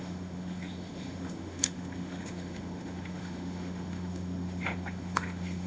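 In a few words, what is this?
water drip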